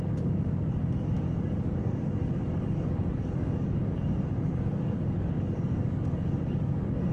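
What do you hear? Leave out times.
Inside a VLocity diesel multiple unit running at speed: a steady low drone of the diesel engines and wheels on rail.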